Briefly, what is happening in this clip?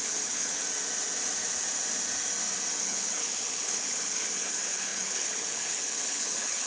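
Rhino 500 band sawmill cutting lengthwise through a log: the band-saw blade and its motor running steadily under load, with a steady high-pitched whine.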